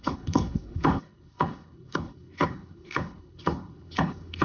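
Cleaver slicing green and red chili peppers into strips on a wooden cutting board: even knife strokes knocking on the board, about two a second.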